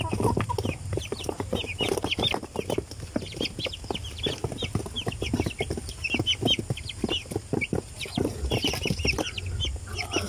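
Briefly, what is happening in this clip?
Young Rhode Island Red chicks, about five weeks old, peeping and clucking without pause, a steady stream of short high calls.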